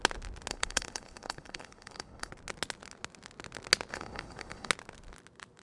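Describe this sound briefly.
Campfire of dry twigs and split kindling catching, with irregular sharp crackles and pops.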